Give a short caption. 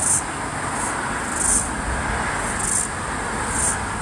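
Floury baker cicada calling.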